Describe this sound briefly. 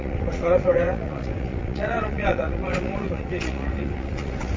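Cabin of an Olectra electric bus moving off: a steady low rumble with scattered knocks and rattles, and faint passenger voices now and then.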